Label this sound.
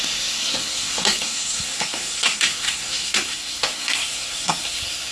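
cookware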